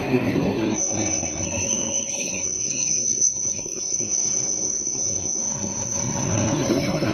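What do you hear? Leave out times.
A Rhaetian Railway Ge 4/4 II electric locomotive and its Glacier Express panorama coaches roll slowly past, with a steady rumble of wheels on rail.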